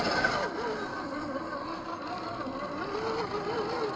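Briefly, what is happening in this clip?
Brushed 540 45T electric motor and gear train of a 1/10 scale RC rock crawler whining as it climbs rocks and mud. The pitch wavers up and down with throttle and load, with brief dips where the motor eases off.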